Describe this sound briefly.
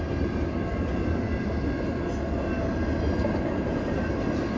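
An intermodal freight train's flatcars, loaded with semi-trailers, rolling past at close range: a steady, continuous rumble and clatter of wheels on rail, with a faint steady high ring above it.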